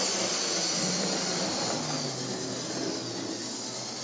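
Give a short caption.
Model railway locomotives running on the layout under analogue (non-digital) control: their small electric motors and gears whine steadily.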